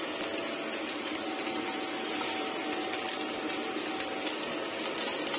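Night jasmine flowers and onion masala frying in hot oil in a kadai: a steady sizzle.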